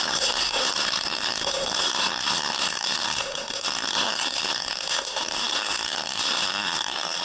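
MIG welding arc from a Prime Weld MIG180 running steadily as a bead is laid on a mini bike's engine plate, with two brief breaks in the middle.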